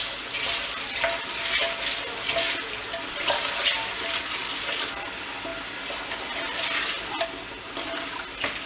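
Hot tap water pouring into a pot of pinto beans while a spoon stirs them. The spoon knocks and scrapes against the pot now and then.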